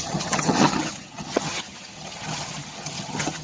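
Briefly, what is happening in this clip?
Footsteps pushing through dry leaf litter and undergrowth, with irregular snaps, crackles and rustling of brush.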